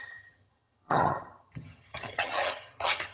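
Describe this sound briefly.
Metal spoon clinking against a ceramic bowl as dry ingredients are knocked out of it into a mixing bowl, a run of light clinks.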